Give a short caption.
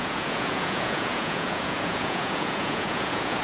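Steady rush of a waterfall cascading down a stepped rock face, water splashing over the boulders.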